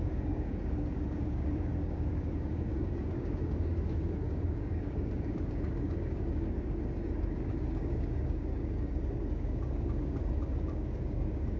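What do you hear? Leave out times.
Class 37 diesel locomotive's English Electric V12 engine idling steadily.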